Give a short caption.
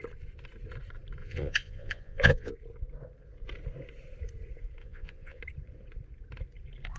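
Water splashing and sloshing around a swimmer's camera as it goes under.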